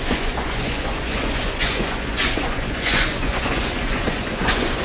Railway station hallways, Warszawa, Poland - (98 BI) Railway station hallways
Binaural recording of Central Warsaw railway station hallways with announcements at the end.
Recorded with Soundman OKM + Zoom H2n